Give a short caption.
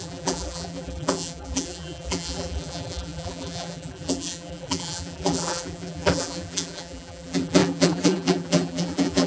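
Curry masala sizzling and bubbling in a pan.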